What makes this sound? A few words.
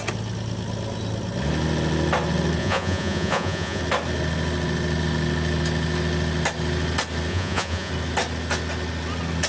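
crane engine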